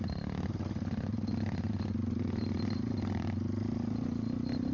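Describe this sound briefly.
Trail motorcycle engine running steadily while riding over rough ground, with frequent knocks, clatter and scraping throughout.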